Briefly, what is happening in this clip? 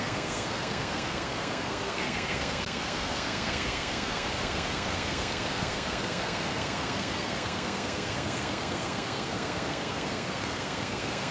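Steady, even rushing noise of an outdoor nature ambience, with faint, scattered short high bird chirps.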